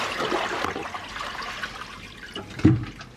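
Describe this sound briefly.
A bucket of water emptied into a drain.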